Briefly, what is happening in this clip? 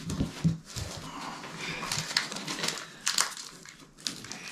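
Foil Pokémon booster-pack wrappers and trading cards being handled.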